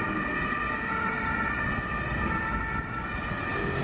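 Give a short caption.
German two-tone emergency sirens (Martinshorn) of fire-brigade vehicles on an emergency run, several sounding out of step at once, over passing vehicle engines.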